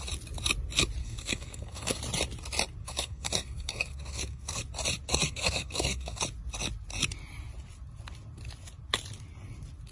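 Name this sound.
soil scraping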